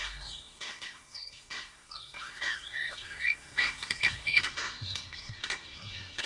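Vervet monkeys giving their eagle alarm call: a run of about eight short calls that rise and fall in pitch, about three a second, through the middle of the stretch. Sharp clicks and rustles come and go throughout.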